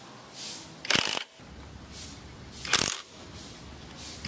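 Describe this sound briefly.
Cordless impact wrench tightening the nuts on a Honda Click scooter's CVT pulleys in about half a dozen short bursts of hammering.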